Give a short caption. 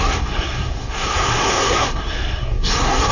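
A man blowing hard by mouth into the valve of a Big Agnes winter air mattress to inflate it.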